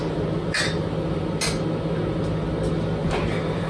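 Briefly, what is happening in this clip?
Potato chunks being set down on a foil-lined sheet pan.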